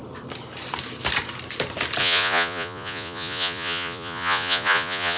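Pages of a picture book being handled and turned: soft paper rustling with a string of light taps and clicks, the sharpest about four and a half seconds in.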